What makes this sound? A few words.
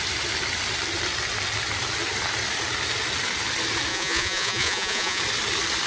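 fountain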